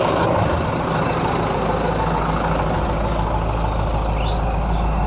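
Mitsubishi Canter 110 PS diesel engine idling steadily after injector, valve and fuel-pump adjustment, its idle speed a little high by the mechanic's own reckoning.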